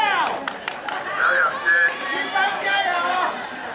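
Several people's voices chattering and calling out over one another, with one drawn-out call falling in pitch at the very start.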